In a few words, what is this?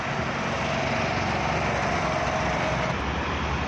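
road traffic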